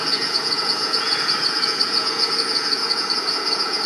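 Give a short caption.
Steady chorus of forest insects with a rapid, even pulse, and a few short chirps over it now and then.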